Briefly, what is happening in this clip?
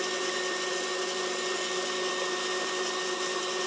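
Electric stand mixer running steadily at one speed, a constant-pitch motor whine, its beater creaming thick butter-and-egg cake batter in a stainless steel bowl.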